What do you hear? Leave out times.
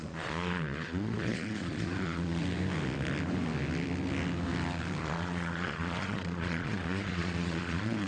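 Motocross bikes on the track, among them a Honda, their engines revving hard. The pitch climbs and drops again and again through the gear changes, with no break throughout.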